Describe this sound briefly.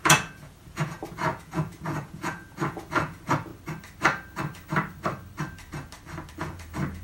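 Vintage parking brake lever assembly worked by hand.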